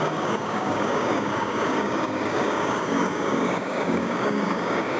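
Hand-held MAP-gas torch burning with a steady hiss as its flame is played over the welds of a raw steel two-stroke exhaust pipe to heat-blue them.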